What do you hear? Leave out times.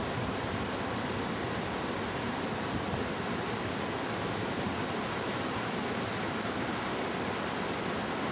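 The Nisqually River in flood: fast, high water rushing steadily and loudly, with no letup.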